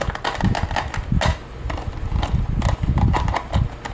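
Fingers and nails handling and tapping a hard-plastic toy handbag case: irregular sharp plastic clicks, the sharpest right at the start, over a low rubbing rumble as it is turned in the hands.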